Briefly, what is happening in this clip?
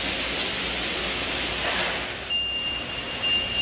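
Steady hiss and low hum of factory machinery in a food-processing retort hall.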